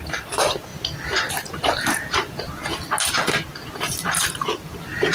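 Close-up mouth sounds of a person eating rice and fish curry by hand: soft chewing, wet smacks and clicks at an irregular pace, with the squish of fingers mixing rice on a steel plate. The loudest smack comes a little over two and a half seconds in.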